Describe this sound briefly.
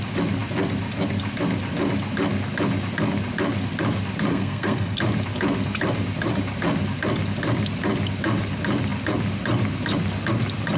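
A keyway being broached into a pulley bore on a Goodway 1640 lathe.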